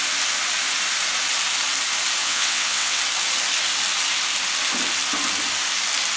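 Pieces of pork sizzling steadily in a frying pan over a gas flame as they are dry-fried.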